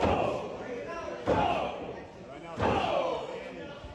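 Three heavy thuds on a wrestling ring's mat, about a second and a half apart, booming and echoing in a large hall, each followed by shouting from the spectators.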